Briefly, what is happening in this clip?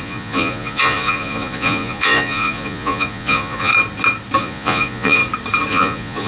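Wooden spatula stirring and turning toasted bread cubes in a nonstick frying pan.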